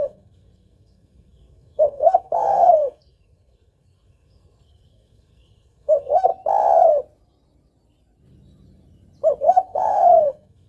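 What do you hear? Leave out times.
Female spotted dove cooing to call a male.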